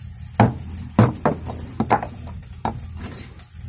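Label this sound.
hammer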